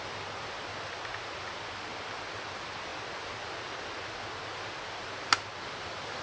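Steady outdoor hiss, with a single sharp click about five seconds in from the lock of a .50 calibre flintlock muzzleloader being worked by hand.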